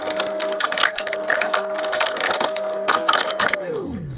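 Rapid, irregular clicking and tapping of hard parts being handled around the clutch master cylinder and its fittings, over a steady hum that glides down in pitch and fades about four seconds in.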